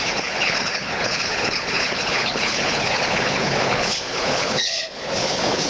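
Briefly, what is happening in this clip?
Passenger train behind a ChS7 electric locomotive running past close by: a continuous loud rolling rumble, with the wheels clacking over the rail joints.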